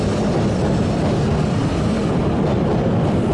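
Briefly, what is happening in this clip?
An E6 series Shinkansen train pulling out of a station platform, gathering speed as its cars roll past.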